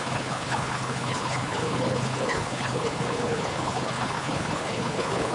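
A waterbird calling: a series of short, arched honking calls that begin about a second in.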